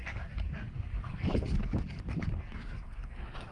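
A person panting hard while moving fast, over a steady rumble and short knocks from a handheld action camera in motion.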